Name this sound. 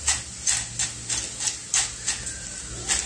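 chips in bowl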